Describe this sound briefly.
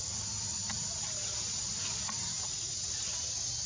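Steady high-pitched buzz of forest insects such as cicadas, with a low rumble beneath.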